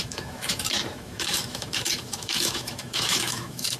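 Two plastic spoons scraping and tapping on a paper plate while scooping up goldfish crackers: a string of irregular, scratchy clicks about one or two a second.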